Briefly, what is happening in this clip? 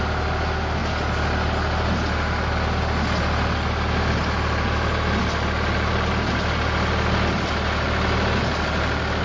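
Diesel farm tractor engine running steadily under load while pulling a Case 230 small square baler, with the baler's repeated sharp clacks, getting a little louder as the rig passes close.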